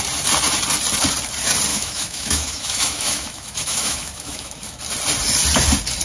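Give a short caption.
Rustling and handling of plastic-bagged clothing in cardboard boxes on shelving.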